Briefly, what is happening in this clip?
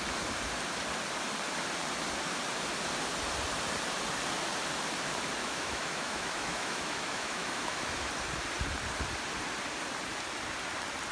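Steady rush of flowing water, a stream or waterfall running below the bridge.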